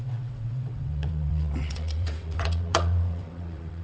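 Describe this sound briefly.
Hand tools clicking and knocking on metal while a motor mount bolt is worked loose.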